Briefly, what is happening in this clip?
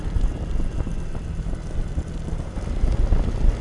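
Wind buffeting the microphone of a camera riding on a moving motorcycle, over the steady hum of the bike's engine.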